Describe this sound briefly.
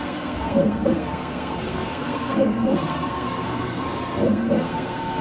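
Wide-format inkjet printer running, its print-head carriage shuttling back and forth across the sheet.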